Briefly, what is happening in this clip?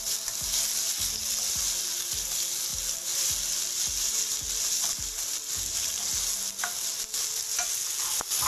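Diced meat with onion, garlic and tomato sizzling in hot oil in a granite-coated wok, stirred with a spatula.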